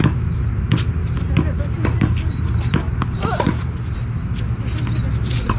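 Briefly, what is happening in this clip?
Tennis ball rally on a hard court.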